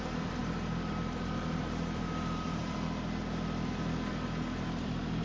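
Kubota compact tractor's diesel engine running steadily under load as the tractor drags a heavy corrugated culvert pipe section along a dirt trail.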